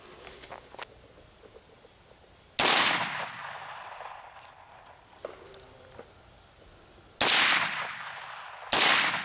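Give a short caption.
Semi-automatic CMMG AR-15 MK4 rifle firing 62-grain 5.56 rounds: about ten single shots.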